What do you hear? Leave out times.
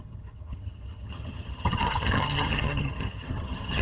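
Small boat running over choppy sea: a steady rush of wind and water with several sharp knocks as the hull meets the waves. After an abrupt cut, a quieter stretch of rustling and crunching as ice is shaken from a plastic bag over fish in a cooler.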